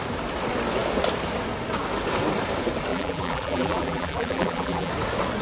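Steady wash of water noise from the pool as breaststroke swimmers race, with a few faint splashes.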